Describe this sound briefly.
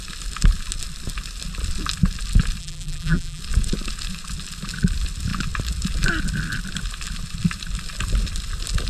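Muffled underwater noise picked up by a diving camera: a steady wash of water with scattered small clicks and knocks.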